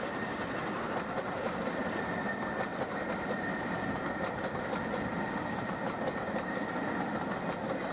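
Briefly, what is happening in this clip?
Steam train hauled by the A1 Pacific 60163 Tornado running past with its rake of coaches: the locomotive working and the carriage wheels clicking over the rail joints.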